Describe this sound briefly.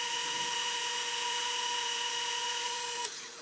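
Small metal lathe running with a steady high whine as it turns down an 8-40 steel screw stud into a new revolver trigger stud.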